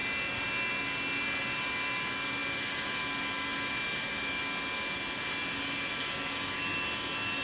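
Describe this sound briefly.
5-axis CNC machine spindle running steadily with a high whine as its cutter machines a high-density urethane (butterboard) mold, played back through room speakers.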